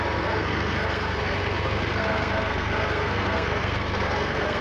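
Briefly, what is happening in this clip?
Millat tractor's diesel engine running steadily while the tractor is driven.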